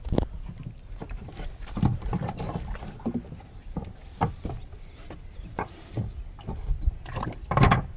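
Irregular knocks and thumps on a wooden boat's plank deck, with one louder, longer clatter near the end.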